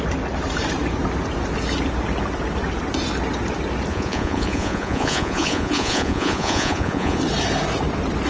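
A spoon stirring thick, oily chili sauce in a metal wok, the sauce sloshing, with sharp clicks now and then as the spoon knocks the pan. The sloshing gets busier from about five to six and a half seconds in, over a steady low rumble.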